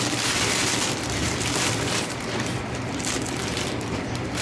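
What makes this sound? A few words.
plastic bag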